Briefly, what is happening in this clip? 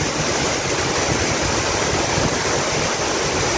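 Twin waterfalls pouring into a plunge pool.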